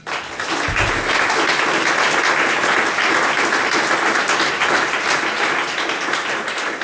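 Small audience applauding. The clapping starts suddenly a fraction of a second in and thins out near the end.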